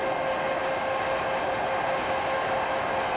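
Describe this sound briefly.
Dynam Turbo Jet RC model's electric drive in flight, heard from inside the cockpit.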